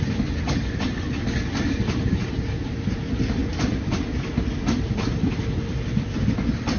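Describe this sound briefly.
Railway passenger coaches rolling past close by, their wheels clicking rhythmically over the rail joints with a steady rumble.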